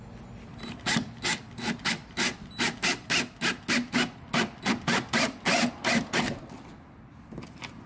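Cordless drill with a 3/4-inch spade bit boring through the kayak's plastic deck: a run of rhythmic rasping scrapes, about three a second, that stops about six seconds in.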